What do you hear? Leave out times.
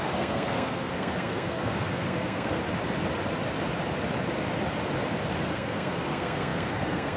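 Fast, shallow mountain stream rushing and splashing over rocks and boulders: a steady, even noise of running water.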